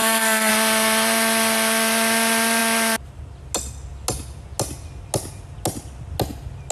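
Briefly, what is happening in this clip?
Stihl chainsaw running at full throttle, cutting a dead hardwood stump.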